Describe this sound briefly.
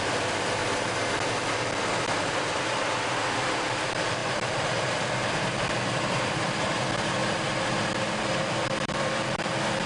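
Ashok Leyland sleeper bus's diesel engine and road noise at highway speed, heard from inside the driver's cabin: a steady, even drone.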